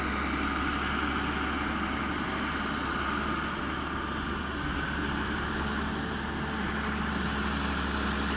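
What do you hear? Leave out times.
Hyundai wheeled excavator's diesel engine running steadily under digging load.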